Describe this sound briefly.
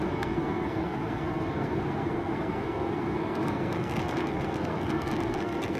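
Steady cabin noise of an airliner on final approach with flaps extended: an even rush of engine and airflow noise with a constant low hum.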